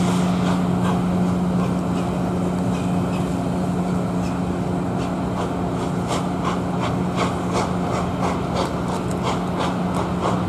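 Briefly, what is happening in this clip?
LNER A4 steam locomotive pulling away with its train.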